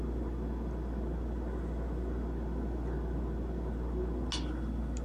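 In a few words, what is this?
room tone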